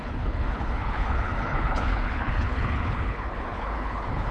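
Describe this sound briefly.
Road traffic.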